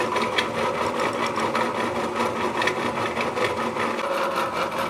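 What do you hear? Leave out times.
Metal lathe running, with a hacksaw blade held against the spinning external threads of a hydraulic cylinder part, scraping steadily to clean and deburr the threads.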